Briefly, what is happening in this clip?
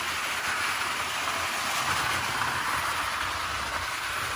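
Homemade trommel soil sifter running.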